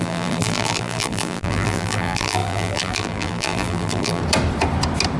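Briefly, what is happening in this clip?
Irregular metallic clicks and clinks of hand tools and engine parts being handled during reassembly work, over a steady low hum.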